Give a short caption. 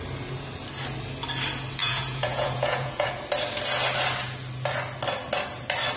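Small steel trowel scraping wet cement grout across ceramic floor tiles, working it into a cracked tile joint.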